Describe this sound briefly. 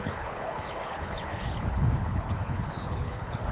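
Skylark singing: a faint, unbroken stream of quick, varied chirps, short sweeps and trills, over a low, uneven rumble.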